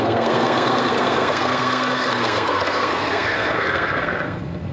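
A motor running steadily with a whine over a rushing noise, cutting off about four and a half seconds in.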